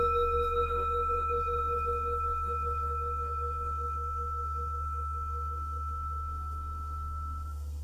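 Tibetan singing bowl ringing on after a strike, its tones slowly fading, the lowest one pulsing in a steady wah-wah. A higher overtone dies away near the end, and a steady low hum lies underneath.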